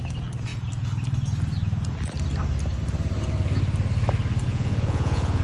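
A macaque's fingers picking and parting through hair right by the microphone, making small crackling scratches and clicks, over a steady low rumble that grows louder about a second or two in.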